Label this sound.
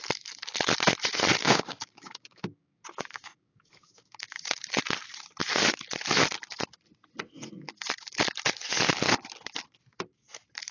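card pack wrapper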